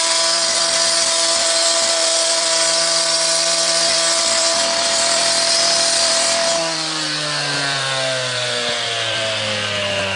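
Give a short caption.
Gas-powered cut-off saw dry-cutting a concrete paver, its two-stroke engine held at a steady high pitch under the grinding hiss of the blade.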